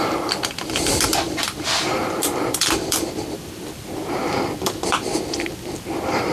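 Light clicks and rustling from hands handling a red-and-black wire and small plastic parts on a work mat. The clicks bunch up in the first three seconds, with a few single sharper ones later.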